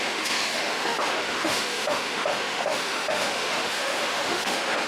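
Butcher's stall work at a wooden chopping block: irregular sharp knocks and clicks, about eight of them, over a steady background hiss of the market.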